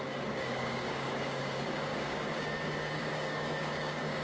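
Countertop blender running steadily, a motor hum with a high whine over the churning, as it purées canned SpaghettiOs into a thick paste.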